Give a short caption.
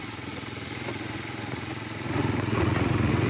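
Engine of a farm utility vehicle running steadily as it drives across rough pasture.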